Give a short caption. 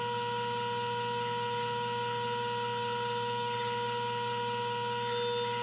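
Drill press running with a steady whine, a pencil chucked in its spindle and turned down against a hand-held sanding disc, the drill press used as a lathe.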